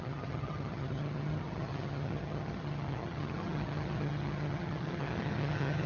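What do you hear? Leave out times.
Road traffic.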